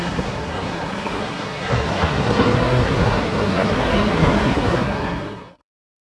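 Ocean surf washing up onto a sandy beach in a steady rush, fading out about five and a half seconds in.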